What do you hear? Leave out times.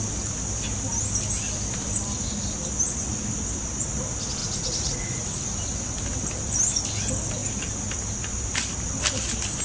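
Steady high-pitched insect chorus, with short chirps now and then and a few faint taps and clicks.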